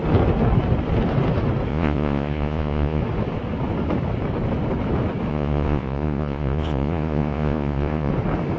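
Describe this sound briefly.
Wind rushing over the microphone of a camera on a moving road vehicle, with steady road and engine rumble underneath.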